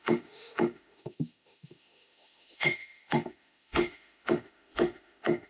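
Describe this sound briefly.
Wooden mallet striking a steel chisel into a tree stump to carve out its hollow. A few scattered knocks come first.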